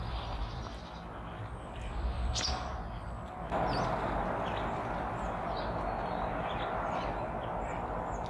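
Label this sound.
songbird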